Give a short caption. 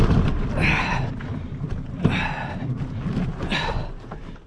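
Wind rumbling on the microphone with thunks of the mountain bike jolting over the trail.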